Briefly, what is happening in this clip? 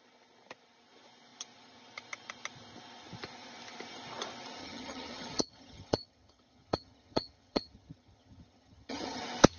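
Hand hammer striking a hot block of 4140 steel on the anvil while forging a cross peen hammer head.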